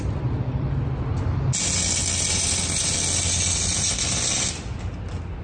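Welding arc crackling and hissing on a steel exhaust pipe for about three seconds, starting and stopping abruptly: a joint being welded during a muffler delete.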